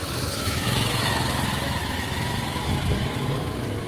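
Small motorcycle engine running as it passes along the street, swelling to its loudest about a second in.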